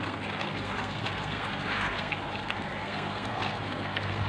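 Chilli chicken gravy boiling in a frying pan while a wooden spatula stirs it continuously, a steady crackling hiss with faint ticks, as the just-added cornflour slurry thickens the sauce. A low steady hum runs underneath.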